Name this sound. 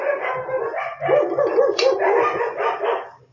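dog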